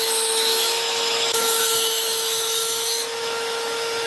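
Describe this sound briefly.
Table saw of a Hitachi combination woodworking machine running with a steady hum while its blade cuts wooden pieces fed through on end. The higher noise of the cut stops briefly between passes, several times over.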